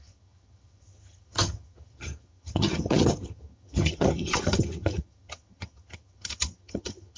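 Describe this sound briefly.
Irregular clicks and plastic clatter from handling a transparent plastic modular RCD and a screwdriver, with the screwdriver working at the unit's wire terminal screws.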